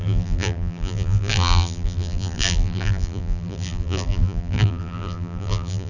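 Glossy 2019 Panini Unparalleled football trading cards flipped through by hand, each card slid off the stack with a soft click or swish in an irregular run, with two sharper snaps about one and a half and two and a half seconds in.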